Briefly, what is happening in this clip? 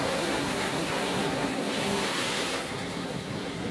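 Rushing floodwater with wind buffeting a phone microphone, a steady loud noise.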